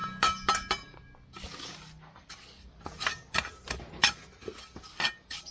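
Steel mason's trowel knocking and tapping red clay bricks into their mortar bed: a run of about a dozen sharp clinks, several ringing briefly, with a short scrape of the trowel about one and a half seconds in.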